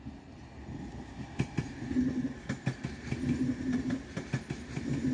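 VR Sm3 Pendolino electric train passing at close range, its wheels clicking over rail joints and points. It grows louder about one and a half seconds in as the train draws level, with a low rumble swelling every second or so as the bogies go by.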